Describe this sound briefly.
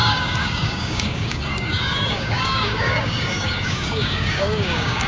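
Several women's voices shouting and calling over one another from the field and sideline during a point of ultimate frisbee, with no clear words, over a steady low rumble.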